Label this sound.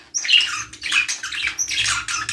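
budgerigar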